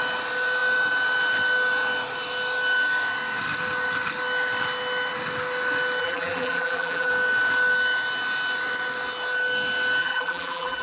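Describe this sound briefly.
Greenote GCH01 handheld cordless vacuum cleaner switched on.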